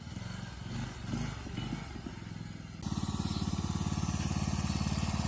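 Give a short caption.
Small engine of a pulley-swapped MTD racing mower running as it drives.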